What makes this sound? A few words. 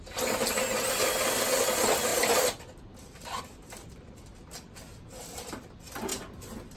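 power drill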